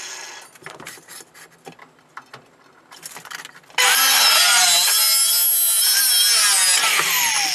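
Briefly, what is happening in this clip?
Abrasive cut-off saw (chop saw) grinding through steel rectangular tube.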